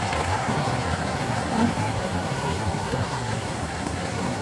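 Drag-racing engines idling as the cars creep forward to stage at the starting line, a steady low rumble.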